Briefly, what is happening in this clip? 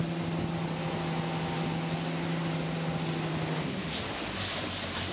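Yamaha 242 Limited jet boat's twin engines running under way, with water and wind rushing past.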